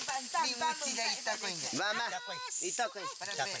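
People talking back and forth in rapid conversation, over a steady high-pitched drone of rainforest insects.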